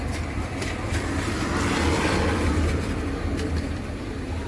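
Steady low hum under a broad rush of noise that swells and fades over a couple of seconds in the middle, as a road vehicle passes, with a few light clicks.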